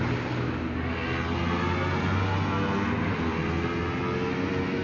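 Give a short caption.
Road traffic: motor vehicle engines running steadily, their pitch shifting as vehicles pass.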